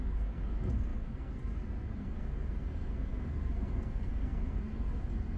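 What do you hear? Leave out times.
Steady low rumble of road and tyre noise inside a car's cabin while cruising at highway speed.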